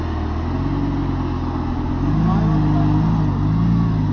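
Lamborghini engines running at low revs: a steady low idle throughout, and from a little after two seconds in an engine note that rises and falls as a Lamborghini Gallardo's V10 pulls away slowly.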